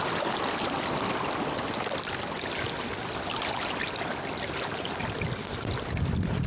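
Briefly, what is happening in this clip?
Seawater washing and lapping over seaweed-covered shoreline rocks.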